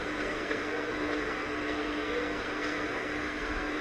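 Steady background hiss with a low, even hum: recording room tone, with a few faint clicks of computer keys as code is typed.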